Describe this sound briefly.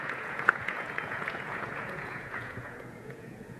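Audience applauding.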